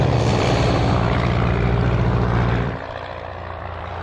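Small propeller plane droning steadily overhead. About three seconds in it drops sharply to a quieter drone, which then slowly grows louder again as the plane approaches.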